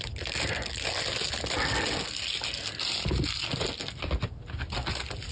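Clear plastic packaging sleeve crinkling and rustling as hands handle it to pull out pens, in many small irregular crackles. It dies away about four seconds in.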